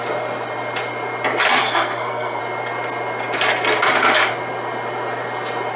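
Small gray and white exposure cards being handled and set down on a lighting console: a sharp tap-and-rustle about a second in, then a cluster of taps and slides around three and a half seconds in. Underneath runs a steady low hum, the cooling fan of an Atomos Sumo monitor.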